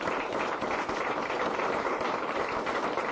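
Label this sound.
applause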